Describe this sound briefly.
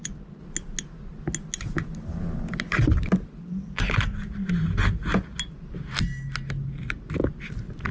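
Irregular small clicks and knocks of plastic and metal from an opened 2004 Honda Civic driver's seat belt buckle being handled, its latch and buckle-switch plunger pressed by hand.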